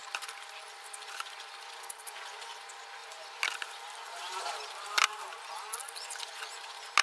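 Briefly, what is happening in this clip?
Potato chips crunching as they are chewed quickly.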